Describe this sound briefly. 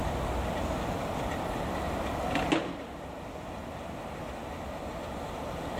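Steam locomotives moving slowly about the station tracks.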